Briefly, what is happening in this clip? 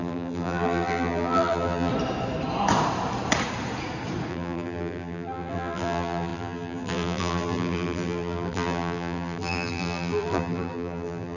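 Badminton rackets striking a shuttlecock in a doubles rally.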